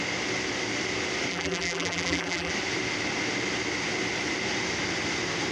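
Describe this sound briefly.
Compressor-driven borewell drilling rig running steadily while drilling: a loud continuous noise with a steady high whine over a lower hum.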